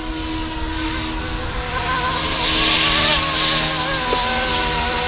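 YXZNRC F09-S RC helicopter in flight: its brushless direct-drive main motor and rotor give a steady buzzing whine whose pitch wavers slightly with throttle. A louder rushing swell comes about two and a half seconds in and fades after about a second and a half.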